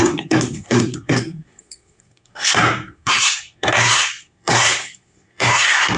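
A steel spoon stirring and scraping thick maize-flour dough against the sides of a steel pot. A run of quick short strokes comes first, then about five slower, longer scrapes of half a second or so each.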